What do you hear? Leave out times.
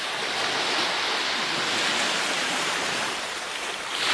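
Ocean surf.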